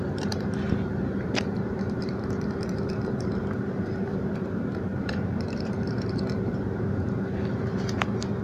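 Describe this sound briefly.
Steady background hum with a few faint, sharp clicks scattered through it, about four in all. The clicks come from small tools and parts being handled while the screws of a tablet's rear-speaker housing are taken out.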